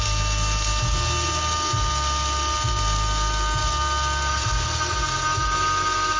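Small electric coffee grinder running with a steady motor whine as it grinds coffee beans, held down under the hand, with a low rumble underneath that shifts about once a second.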